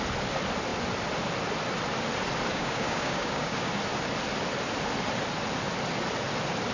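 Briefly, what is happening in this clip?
Spring stream rushing over rocks in small rapids.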